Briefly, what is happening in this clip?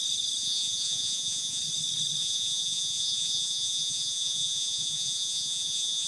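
A chorus of night insects chirring steadily in high, even tones throughout. A few short noises break in.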